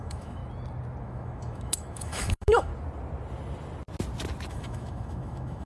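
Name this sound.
ambient noise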